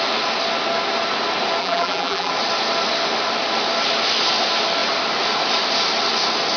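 Steady factory machinery noise: an even hiss with a few faint steady hum tones in it, getting slightly brighter and hissier from about four seconds in.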